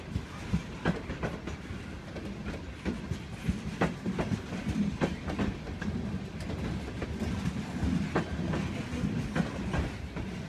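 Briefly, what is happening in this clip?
Freight cars rolling past on steel wheels: a steady low rumble with many irregular clicks and clacks as the wheels cross rail joints.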